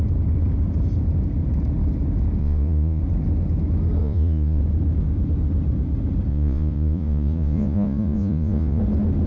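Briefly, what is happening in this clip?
Cabin noise of a Boeing 777-300ER on its landing roll, with its GE90 engines: a loud, steady low roar and rumble from the engines and wheels on the runway.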